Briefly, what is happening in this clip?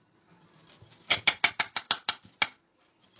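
Metal spatula cutting through a baked pie and scraping against the bottom of a ceramic baking dish.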